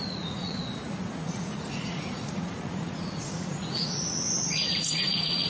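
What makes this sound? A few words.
bird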